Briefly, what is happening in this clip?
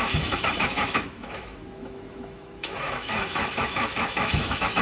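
Starter motor cranking the Nissan Silvia S13's SR20 engine in two tries, a quick, even chug of compression pulses.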